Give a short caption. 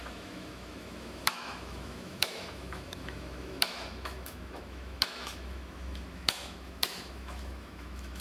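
Hammer striking a chisel to cut a mortise into a wooden beam.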